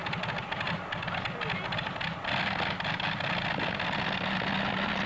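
Modified pulling tractor's engine running with a fast, uneven crackle. About two seconds in it gets louder and fuller, as if revved up.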